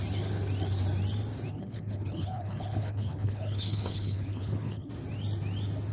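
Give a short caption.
Rain falling hard onto a puddle and rocks with a steady hiss. After a sudden cut comes forest ambience.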